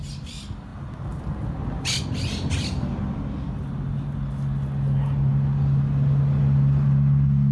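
Toona 5024HS fast swing-gate motor running as it swings a steel gate closed: a steady low hum that grows louder. Near the start a bird squawks twice, then three more times a couple of seconds later.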